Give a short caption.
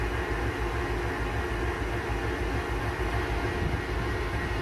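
A steady mechanical drone with a constant low rumble and two held tones, unchanging in pitch and level throughout.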